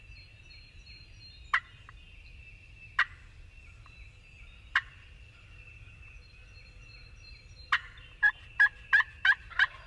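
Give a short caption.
Wild turkey calls.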